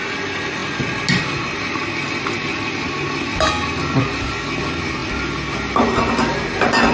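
Electric mixer running steadily at low speed beating eggs, under a few light clinks and scrapes of a small metal cup and silicone spatula against a stainless steel bowl as dry ingredients are tipped in. The knocks are loudest and closest together near the end.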